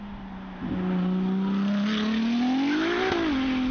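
Ferrari 296 GTB's twin-turbo V6 with a Novitec exhaust, driving past under power. The note gets louder about a second in, climbs steadily, drops sharply a little after three seconds in, and then runs on at a steady pitch.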